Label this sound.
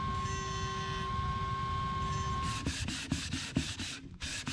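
die grinder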